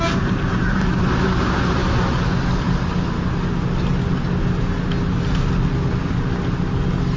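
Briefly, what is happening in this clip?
A bus's engine running at speed, with road noise, heard from inside the moving bus.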